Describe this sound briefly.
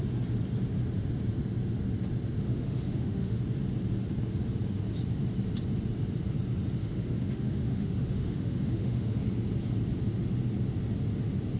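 Steady low rumble of jet airliner cabin noise, engines and airflow heard from a passenger seat by the window, as the plane descends towards landing.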